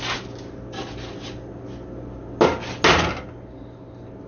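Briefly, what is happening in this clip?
Eggshells being knocked against a frying pan and cracked open by hand: several separate sharp knocks, a few in quick pairs, with quiet stretches between as the eggs go into the pan one at a time.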